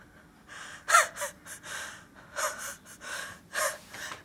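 A man gasping and panting for breath in a run of about six or seven sharp gasps, starting about a second in, the first one the loudest with a falling voiced edge. This is a waking gasp after a nightmare.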